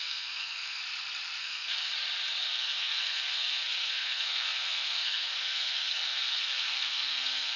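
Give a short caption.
Engines of a tractor and motor-rickshaws running steadily on a muddy road, with a rattling clatter.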